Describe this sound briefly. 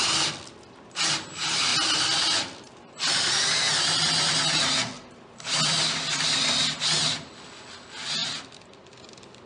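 A drill spinning an octagonal walnut rod through a dowel-making jig, with a clamped chisel shaving it round.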